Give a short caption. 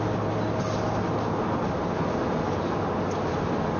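Steady noise of a moving vehicle: a constant rumble and hiss with a low hum underneath, unbroken throughout.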